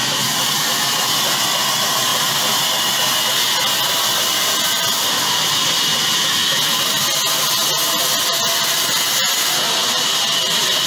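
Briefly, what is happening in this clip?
Large log band saw running steadily: an even, high-pitched rushing noise that holds constant.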